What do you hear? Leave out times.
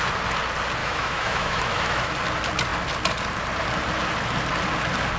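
Model coal hopper cars rolling along the track: a steady rolling hiss of wheels on rails.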